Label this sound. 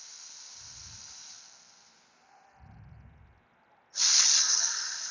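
air ratchet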